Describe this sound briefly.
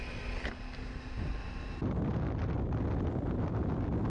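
Triumph motorcycle at road speed: engine running under wind rushing over the microphone.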